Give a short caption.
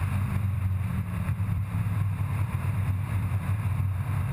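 Car engine and tyre noise heard from inside the cabin at track speed: a loud, steady low drone.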